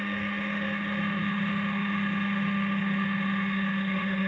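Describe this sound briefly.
Honda NC700X motorcycle's 670 cc parallel-twin engine running steadily at cruising speed, with wind and road noise from riding.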